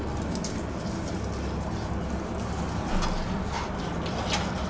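Carving knife slicing through roast pork on a wooden board, held with a meat fork: faint sawing with a few light ticks of the blade and fork.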